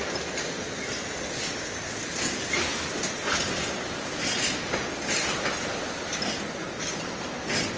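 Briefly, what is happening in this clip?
Tank wagons of a freight train rolling past: a steady rail rumble with wheels knocking over the rail joints in an irregular clatter.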